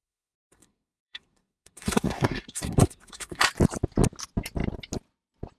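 Zip ties rattling and clattering in a clear jar as a hand rummages through them, for about three seconds from about one and a half seconds in, with a few faint clicks before and after.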